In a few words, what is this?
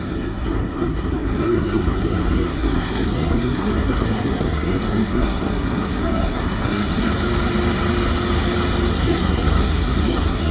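diesel locomotive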